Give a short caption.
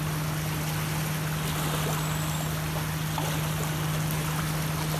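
Small waves lapping and washing on a sandy lake shore, a steady watery hiss. A steady low hum runs underneath throughout.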